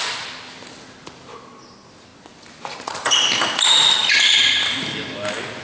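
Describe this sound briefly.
Table tennis ball clicking sharply off rackets and the table in quick runs of hits, in a large hall.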